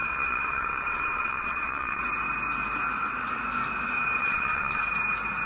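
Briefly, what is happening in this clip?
Sound-fitted model Class 29 diesel locomotive running through at a steady pace, its onboard decoder playing Dapol's diesel engine sound through a small speaker.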